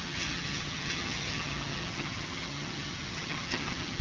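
Steady low background noise with a faint low hum and a few faint ticks.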